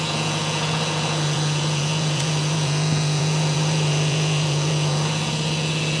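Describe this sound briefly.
Small electric motor of a model wheelchair lift whining and slowing in pitch as the fold-down ramp lowers.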